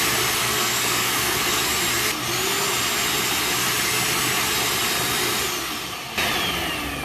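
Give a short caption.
Shop vacuum running steadily as its hose sucks up the aluminium grinding dust and metal shavings.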